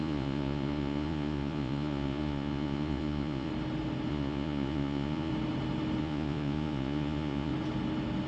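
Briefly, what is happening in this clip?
Mecalac 8MCR excavator's engine running steadily, heard from inside the cab.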